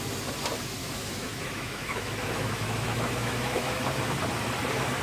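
Ford Zetec four-cylinder engine of a converted VW Vanagon running under way, a steady drone with road noise, heard from inside the cab. A single short click sounds about half a second in.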